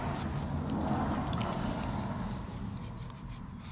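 Fillet knife slicing along a flathead catfish's backbone: a wet rubbing, squelching sound of the blade working through the flesh, swelling about a second in.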